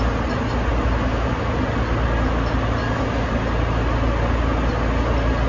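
Steady running noise inside a Sapporo Municipal Subway Toho Line car under way between stations, a continuous low rumble from the rubber-tyred train on its guideway, with no track clicks.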